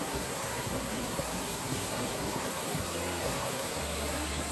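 Heavy rain falling: a steady, even hiss, with a low hum underneath that shifts in pitch a few times.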